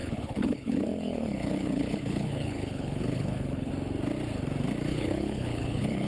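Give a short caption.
KTM enduro dirt bike engine revving up and down in pitch as the throttle is worked over rough ground, with scattered knocks and rattles from the bike.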